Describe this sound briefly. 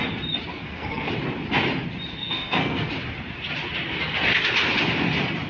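Freight train of open-top wagons rolling past close by: a steady rumble with the clickety-clack of wheels over rail joints and a few brief, high wheel squeals.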